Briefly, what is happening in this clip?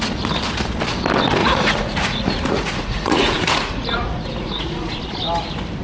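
Tennis ball struck by rackets in a short rally on a clay court.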